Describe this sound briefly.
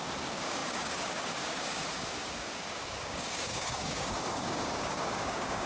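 Sea surf breaking and washing up on a sandy beach, with wind blowing on the microphone.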